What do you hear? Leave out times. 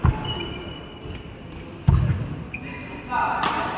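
Badminton rally in an indoor hall: sharp racket strikes on the shuttlecock and low thuds of feet landing on the court.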